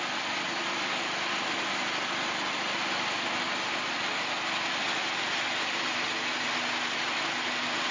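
A small engine idling steadily, with an even hiss over it.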